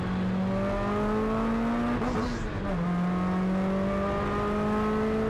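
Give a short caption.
Supercharged Mazda MX-5's four-cylinder engine driven hard on track, heard from inside the cabin. The engine note climbs in pitch and drops back several times as the car pulls through the gears and lifts for corners.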